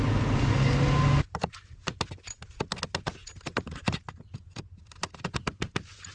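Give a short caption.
A large engine running steadily.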